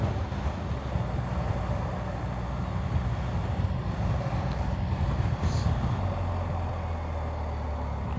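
Wind rush and road noise over the BMW R 1250 GS Adventure's 1254 cc boxer twin at motorway speed, heard from a bike-mounted camera. The engine note drops into a steadier low hum as the bike slows for the exit.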